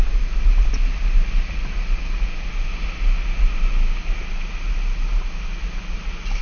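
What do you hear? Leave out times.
Wind buffeting the microphone: a low, uneven rumble with a faint steady hiss above it.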